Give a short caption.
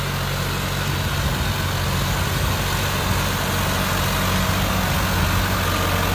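John Deere 5405 tractor's diesel engine running steadily while pulling a tined cultivator through the soil.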